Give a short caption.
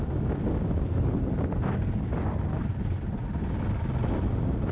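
Suzuki DR650's single-cylinder four-stroke engine running steadily while the motorcycle rides along, with wind on the microphone.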